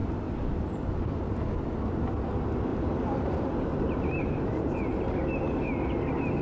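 Busy city-square ambience: a steady hum of traffic with people talking in the distance. Small birds chirp a few times about halfway through.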